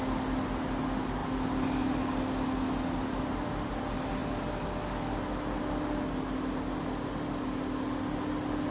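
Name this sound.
train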